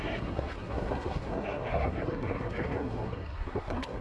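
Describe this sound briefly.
Wind buffeting the microphone of a kayak-mounted action camera, rising and falling in gusts, over water washing along a kayak hull on open, choppy water.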